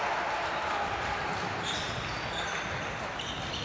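A basketball bouncing on a gym court during play, with voices in the background.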